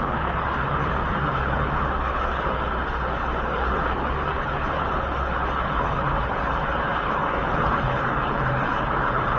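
Steady road and tyre noise with a low engine hum, heard from inside a car cruising at about 38 to 39 mph.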